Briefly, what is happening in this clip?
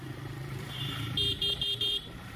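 TVS Raider 125 motorcycle engine running at riding speed, with wind and road noise on the microphone.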